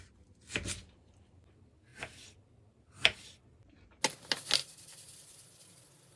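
Knife knocking on a wooden cutting board as pears are sliced: a handful of separate knocks, the sharpest about two and a half seconds in, then three quick clicks followed by a faint steady hiss.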